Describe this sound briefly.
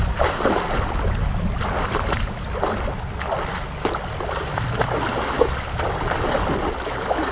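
Feet wading through a shallow stream, water splashing with each step.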